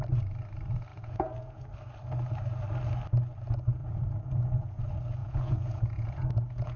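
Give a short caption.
Steady low rumble of wind buffeting an action camera's microphone while a mountain bike rides a rocky singletrack, with scattered clicks and knocks from the bike rattling over the rough ground.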